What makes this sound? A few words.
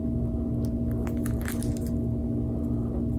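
card holders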